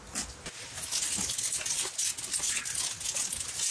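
Dry curled wood shavings from gouge carving falling and settling onto a pile: a light, dense crackling patter of many small curls, beginning about a second in, with a single sharper click just before it.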